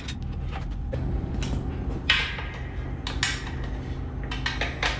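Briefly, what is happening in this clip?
Metal clinking, scraping and tapping of hand work on a Campbell Hausfeld belt-drive air compressor as its drive belt is fitted, over a steady low hum.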